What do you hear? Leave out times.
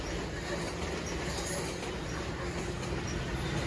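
GO Transit commuter train of Bombardier BiLevel double-deck coaches passing, cab car leading: a steady rumble of wheels on the rails with faint wheel squeals.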